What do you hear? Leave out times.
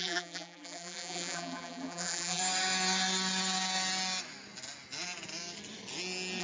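Small kids' dirt bike engine revving up and easing off over and over as the bike climbs and crests a dirt jump mound, its buzzing pitch rising with each burst of throttle and falling away between them.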